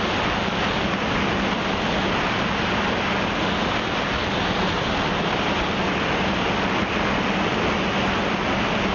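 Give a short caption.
Multirotor drone's electric motors and propellers running steadily, heard through the onboard camera's microphone: a constant low hum under a steady rush of wind and prop wash.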